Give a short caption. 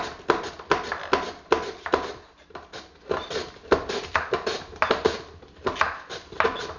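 Kitchen knife chopping green onions on a wooden cutting board.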